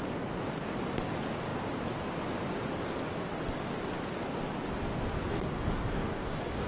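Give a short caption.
Steady winter wind ambience, an even rushing noise. Three short sharp clicks or snaps come through it.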